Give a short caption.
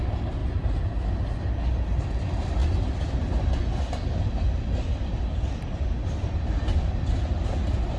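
BNSF grain train's covered hopper cars rolling past: a steady low rumble of steel wheels on rail, with faint clicking throughout.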